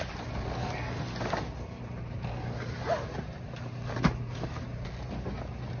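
A canvas boat cover and its bungee cords being handled: rustling with a few scattered clicks and knocks, the sharpest about three and a half seconds in, over a steady low hum.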